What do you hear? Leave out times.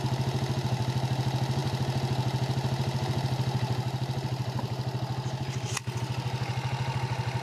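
Suzuki Shogun motorcycle's single-cylinder four-stroke engine idling steadily, with its loose centrifugal clutch shoes and wobbling clutch housing repaired, the fault that had made it knock.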